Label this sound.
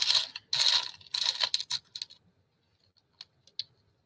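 rattle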